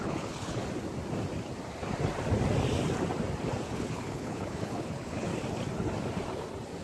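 Wind buffeting the microphone over the rush of sea water along the hull of a sailing yacht heeled under sail, swelling louder about a third of the way through.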